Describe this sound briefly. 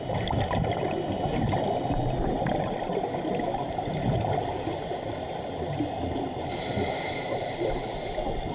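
Underwater noise, muffled through a GoPro's underwater housing.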